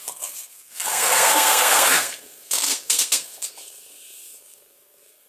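A stretched canvas being handled in its cardboard shipping box: a loud scraping rush of canvas against cardboard lasting about a second, then several quick knocks and rustles as the canvas is lifted out.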